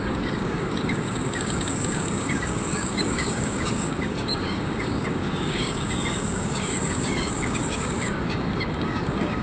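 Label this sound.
birds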